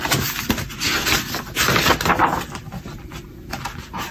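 Pages of a picture book being flipped over and the book handled: paper rustling and flapping, busiest in the first couple of seconds, with a few softer rustles near the end.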